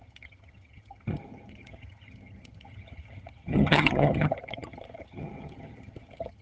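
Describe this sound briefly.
Muffled underwater water noise with about half a dozen bursts of gurgling and rushing water.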